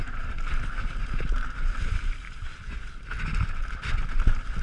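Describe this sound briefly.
Mountain bike descending a rough forest trail, heard from a camera on the rider: a continuous rattle of irregular thumps and jolts as the bike goes over roots and rocks, with wind rushing over the microphone and a steady high buzz.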